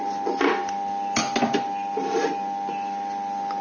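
Scissors snipping through a strip of floral tape about half a second in, followed by a few light clicks and rustles as the tape is handled, over a steady background hum.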